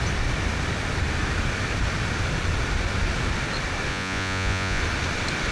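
Wind on the camera's microphone, a steady low rumble, with one sharp click near the end.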